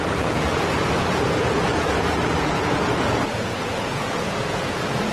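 Mountain stream water running over rocks, a steady rushing hiss that drops slightly in level about three seconds in.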